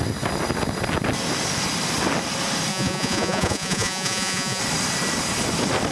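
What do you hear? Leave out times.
Jet aircraft engines running on a carrier flight deck: loud, steady jet noise with a high turbine whine that shifts slightly in pitch now and then.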